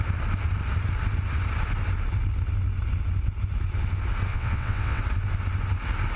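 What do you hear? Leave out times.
Cruiser motorcycle riding at steady road speed, heard from a helmet-mounted action camera: a steady low rumble of wind and engine drone.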